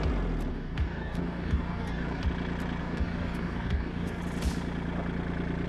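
A vehicle engine idling steadily, its sound shifting about half a second in, with a short sharp click about every three-quarters of a second.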